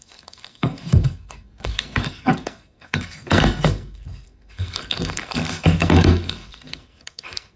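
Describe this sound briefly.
Clear plastic packaging crinkling and hard plastic magnetic card cases knocking on a table as the packaged holders are handled and turned over, in irregular rustling bursts with several louder clatters.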